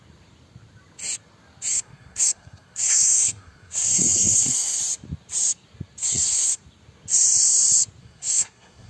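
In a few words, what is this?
spray paint can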